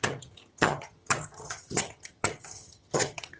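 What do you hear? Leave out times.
Hand rubber roller pushed back and forth under firm pressure over paper laid on a freshly glued canvas, the paper crinkling and rustling with each stroke. It is pressing the canvas down into the glue on the board.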